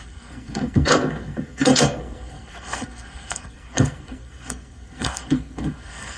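Irregular metal clicks and knocks from a milling machine's drill chuck holding a tap, gripped and turned by hand to start a tapped hole, the two loudest about one and two seconds in.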